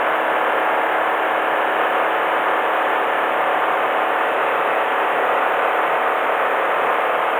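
Steady in-cabin noise of a Honda N-BOX kei car descending a long hill in L range: tyre and road rumble with an even engine hum as its 660 cc three-cylinder engine holds the car back by engine braking.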